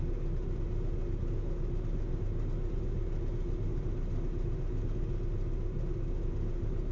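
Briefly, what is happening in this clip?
Harley-Davidson motorcycle engine idling with a steady low rumble.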